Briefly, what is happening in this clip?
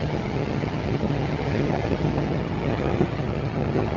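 Sea waves washing on the shore, with wind blowing across the microphone. The rushing noise swells and eases with the waves.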